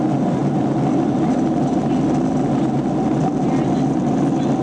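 Steady low cabin drone of a Boeing 757-300 airliner in cruise: engine and airflow noise heard from inside the cabin, even and unchanging.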